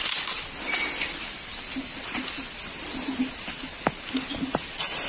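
Insects shrilling steadily, high-pitched. Near the end a hiss sets in from a pesticide spray wand as the pressurised jet starts.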